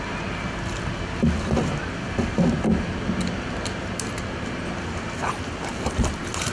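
Splashing and knocks as a landing net holding a bream is lifted out of the lake, the loudest knock about two and a half seconds in, followed by a few lighter taps and clicks.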